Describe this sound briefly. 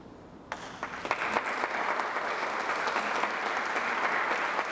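Audience applauding.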